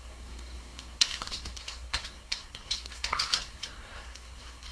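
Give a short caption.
Computer keyboard typing: a few short runs of faint keystrokes with pauses between them.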